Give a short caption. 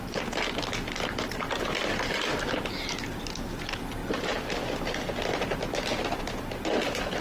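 Irregular light clicks and crinkling rustles, like something being handled.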